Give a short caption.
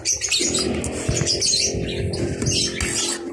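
Close-up eating sounds: irregular wet chewing and lip-smacking clicks, with a metal spoon clinking now and then.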